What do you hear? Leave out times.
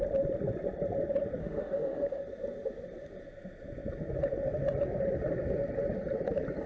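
Muffled underwater sound from inside a camera housing.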